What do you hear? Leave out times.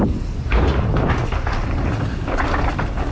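Mountain bike riding over a rough dirt track: steady low wind and tyre noise on the microphone, broken by frequent short knocks and rattles from the bike over bumps.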